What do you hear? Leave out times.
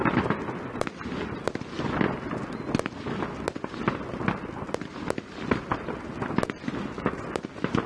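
Fireworks display: aerial shells bursting in a rapid series of sharp bangs over a continuous crackle.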